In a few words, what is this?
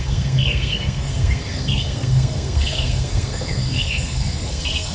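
animal call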